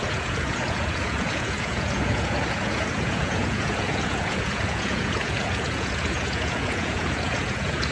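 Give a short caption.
Steady, even rush of flowing river water, unchanging throughout.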